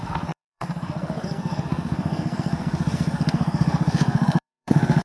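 An engine running with a rapid, even beat that grows gradually louder. The sound cuts out briefly three times.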